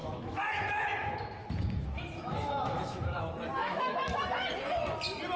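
A faustball being struck and thudding on a sports-hall floor a few times, with voices over it, in an echoing hall.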